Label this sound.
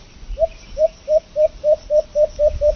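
animal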